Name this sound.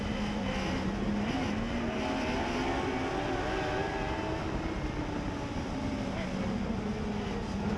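race car engine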